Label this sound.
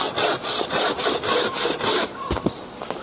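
bow saw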